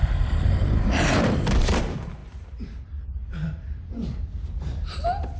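Horror-film soundtrack: a steady low rumble under a loud noisy rush about one and a half seconds in, then a woman's short gasps as she struggles on the floor.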